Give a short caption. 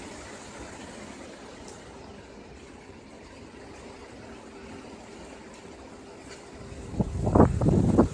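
Hurricane wind rushing steadily through trees.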